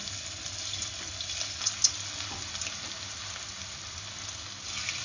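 Maida-and-cornflour-coated paneer cubes sizzling in hot oil in a steel kadai as more cubes are dropped in one by one, a steady hiss with scattered small pops. The sizzle grows a little louder about five seconds in.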